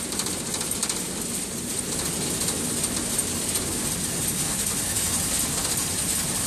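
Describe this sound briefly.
A 1925 steam shunting locomotive running along the track, heard from inside its cab: a steady, even rumble of wheels and machinery.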